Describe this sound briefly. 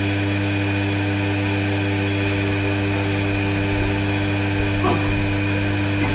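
Electric vacuum pump running with a steady hum as it draws the air out of a bell jar.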